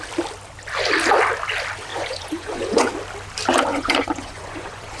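Small river waves lapping and washing onto a sandy shore, swelling strongly about half a second in. A few sharp clicks of small tackle being handled in a plastic tray come about two and a half to three and a half seconds in.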